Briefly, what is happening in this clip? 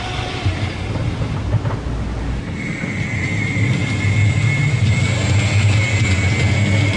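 Small electric motors of N-scale model trams whirring, with the wheels rumbling over Kato Unitrack. First a Kato Portram runs.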